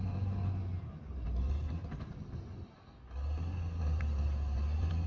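CAT D6R bulldozer's diesel engine running with a steady low drone and a few faint clanks over it. The sound drops away suddenly for a moment about halfway through, then comes back at full strength.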